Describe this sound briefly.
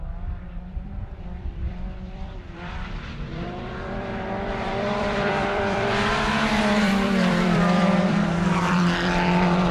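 Several 1400cc rallycross cars racing in a pack, their engines revving up and dropping back through the corners.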